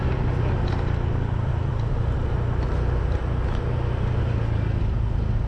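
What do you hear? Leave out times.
Motorbike on the move: steady engine and road noise under a heavy low rumble.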